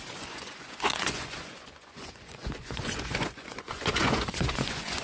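Maize leaves and husks rustling and crinkling as a hand pushes through the stalks to pick green corn ears, with several brief louder crackles.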